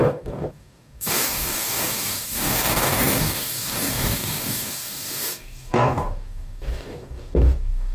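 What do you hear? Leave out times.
Shoe-cleaning sounds.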